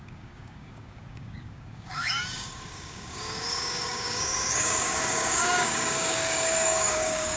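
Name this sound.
RC jet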